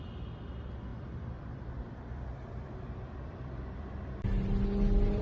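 Low, steady rumble in a road tunnel around a burning car. About four seconds in it cuts abruptly to louder engine and road noise heard from inside a moving car, with a steady engine note that rises slightly.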